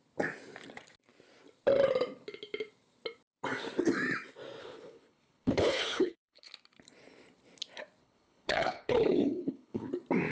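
A man belching loudly again and again: about seven separate burps with short gaps between them, some short and some drawn out for about a second.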